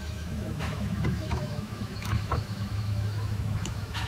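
A few faint, scattered clicks over a low steady hum.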